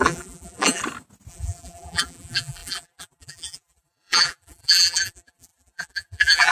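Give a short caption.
Cordless Milwaukee M18 impact wrench loosening engine motor-mount bolts.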